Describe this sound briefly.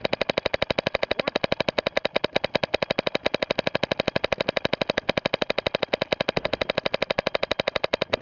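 Paintball markers firing in fast, continuous streams, the shots running together into a steady rattle.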